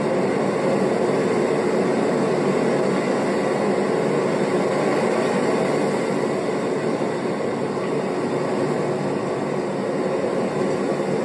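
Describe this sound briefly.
A steady, even rushing noise with no clear pitch.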